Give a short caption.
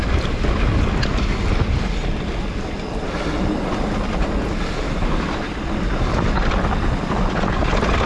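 Wind rushing over the microphone while a mountain bike rolls fast down a dry dirt singletrack, its tyres on dirt and gravel, with small rattles and knocks from the bike over the bumps.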